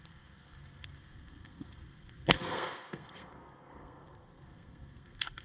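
A single 9 mm pistol shot, a 115-grain full-metal-jacket round, about two seconds in, with an echo dying away over about a second and a small click just after.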